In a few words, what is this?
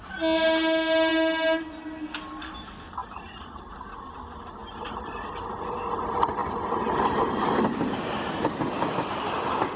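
train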